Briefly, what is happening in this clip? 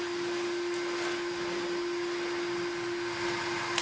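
1982 Hitachi CV-7405 Stowaway Mk1 cylinder vacuum cleaner running with a steady hum and airflow hiss.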